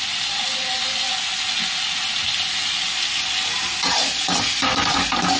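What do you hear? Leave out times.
Onion-tomato masala sizzling steadily in a hot metal kadhai as its water cooks off.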